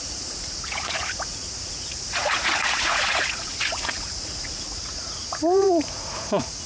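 Hands splashing and squelching in shallow muddy water, groping for fish in a series of short bursts, over a steady high hiss. About five and a half seconds in comes a short pitched voice-like sound, then a quick falling one.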